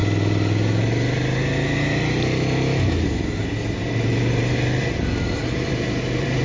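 Ducati Scrambler's air-cooled 803 cc L-twin engine pulling the bike along at road speed, heard from the rider's position. The engine note climbs a little, drops sharply about two and a half seconds in as if at a gear change, then holds steady.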